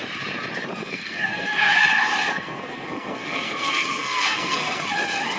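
Two drift cars sliding in tandem: engines revving high, with tyres squealing. The sound is loudest about two seconds in.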